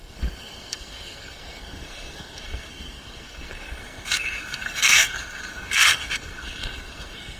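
Kayak paddling on open water: a steady hiss of moving water with a few light knocks, and two loud splashes of the paddle blade about a second apart, a little past halfway.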